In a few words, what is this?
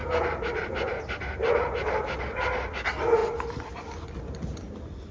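dog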